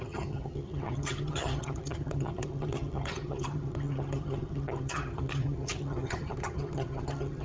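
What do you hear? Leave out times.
Close-miked eating of mutton curry and luchi: chewing with many sharp wet mouth clicks and smacks.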